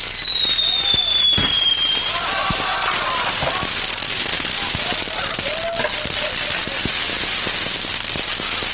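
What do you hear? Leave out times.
Ground firework fountains spraying sparks with a continuous loud hiss, broken by scattered sharp pops and crackles.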